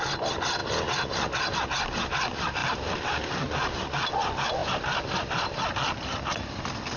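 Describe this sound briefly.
Quick, even back-and-forth strokes of a handsaw cutting oak wood.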